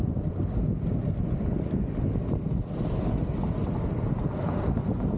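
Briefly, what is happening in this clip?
Wind buffeting a moving microphone: a steady low rumble, with a few faint clicks.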